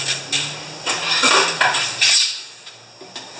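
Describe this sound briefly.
Metal clinks and clanks from handling metal parts and tools at a snowblower.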